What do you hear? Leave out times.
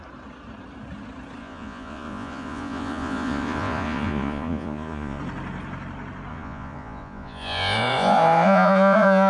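A cow's moo put through autotune.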